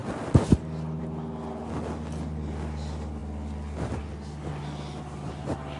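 Knocks and handling noise of a phone carried against the body while someone climbs a tree, the two loudest knocks about half a second in. A steady low hum runs underneath.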